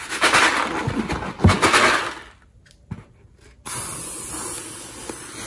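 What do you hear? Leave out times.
Slime squeezed out of a cut-open balloon into a glass bowl, in two rounds.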